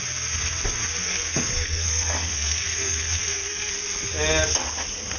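Chicken pieces frying in butter in a pan, a steady sizzle, with a few light clicks.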